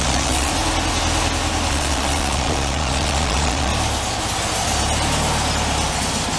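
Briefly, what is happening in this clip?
1964 VW Beetle's air-cooled 1500cc flat-four engine running steadily, a fresh engine that runs really, really nice.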